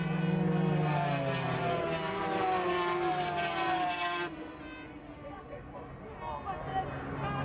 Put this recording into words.
500cc motorcycle race ... part one ... Starkeys ... Donington Park ... the race and all associated noise ... Sony ECM 959 one point stereo mic to Sony Minidisk ...